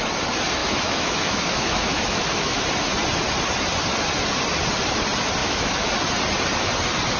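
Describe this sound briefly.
Steady loud rush of a big waterfall pouring over rock close at hand.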